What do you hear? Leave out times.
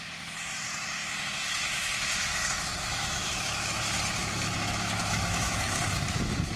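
100cc engine and propeller of a giant-scale Yak 55M RC aerobatic plane running throttled back on its landing approach. The sound grows steadily louder as the plane comes in, its pitch shifting up and down.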